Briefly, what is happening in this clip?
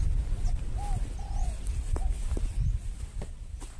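Outdoor ambience of birds calling.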